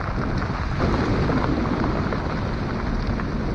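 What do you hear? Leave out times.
Car driving along a gravel road: a steady rumble of tyres on loose gravel mixed with wind noise, which changes little throughout.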